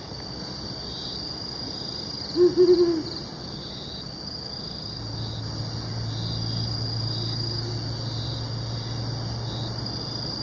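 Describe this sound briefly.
Brown wood owl hooting.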